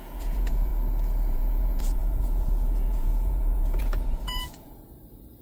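Low rumble of a running Ford Explorer ST heard from inside the cabin. It stops abruptly about four and a half seconds in, just after a short beep.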